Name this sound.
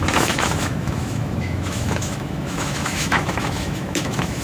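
paper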